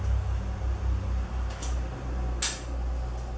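Caulking gun squeezing out a continuous bead of PU silicone onto a stainless steel sink bowl: a few short clicks from the gun and nozzle on the steel, the sharpest just before two and a half seconds in, over a steady low hum.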